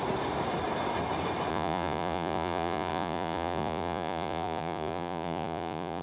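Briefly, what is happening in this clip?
Freight train of covered hopper wagons rolling past, a steady loud noise of wheels running over the rails.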